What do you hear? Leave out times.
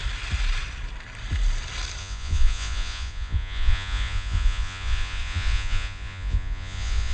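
Wind buffeting a GoPro microphone in irregular low thumps.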